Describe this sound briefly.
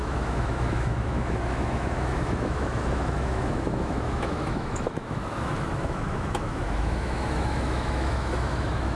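An engine running steadily at low revs, its note shifting a couple of times, with a few light knocks over it.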